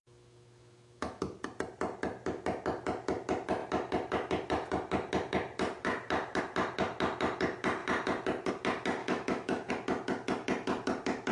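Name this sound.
mallet and chisel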